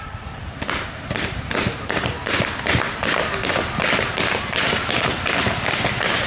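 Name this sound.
train horn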